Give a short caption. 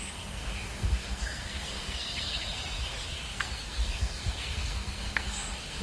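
Wild turkey gobbler gobbling now and then, with songbirds chirping, over a low, uneven rumble of wind on the microphone.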